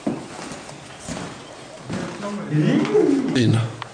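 A person's voice making low, wordless vocal sounds that slide down in pitch in the second half, ending in a short "yeah", after a faint knock about a quarter second in.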